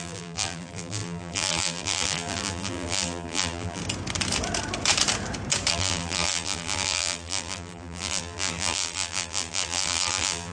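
Moyu Weilong 3x3 speedcube being turned at speed during a timed solve: rapid, irregular plastic clacking of the layers, in quick flurries broken by short pauses.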